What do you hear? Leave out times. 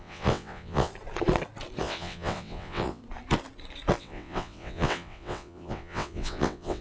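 Coloured ice blocks being bitten and chewed.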